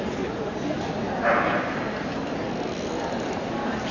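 A dog barks once, loudly and briefly, about one and a half seconds in, over the steady hubbub of voices in a large hall.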